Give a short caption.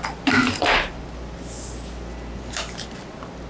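Handling noise from a Movo HM-M2 handheld microphone and its soft zippered pouch in gloved hands: scattered knocks and soft rustles.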